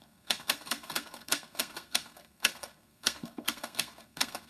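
Typewriter keys being struck in quick, uneven runs, about three sharp clacks a second.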